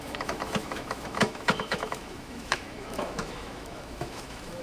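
Light clicks and knocks on cast-iron bungeoppang (fish-shaped bread) molds as they are oiled with a brush and handled, a quick irregular run of taps with a few sharper knocks near the middle.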